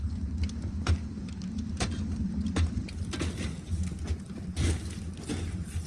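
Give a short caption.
Hot charcoal being raked and stirred with a metal poker at the bottom of a tandoor oven: irregular sharp clinks and scrapes of coals shifting, over a steady low rumble.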